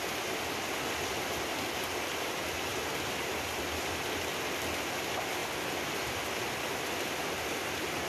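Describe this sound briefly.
Steady rain falling, an even hiss.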